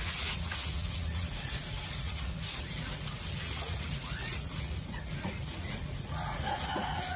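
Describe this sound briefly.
Steady high-pitched insect drone.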